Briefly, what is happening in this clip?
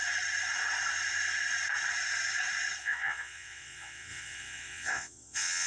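Sound-fitted model steam locomotive's speaker playing cylinder-drain steam hiss, synchronised with puffs of vapour from the model's cylinder drains and chimney. A short hiss comes first.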